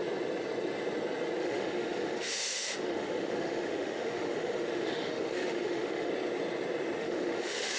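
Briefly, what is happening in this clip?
Oxy-acetylene cutting torch: the preheat flame runs with a steady low rush.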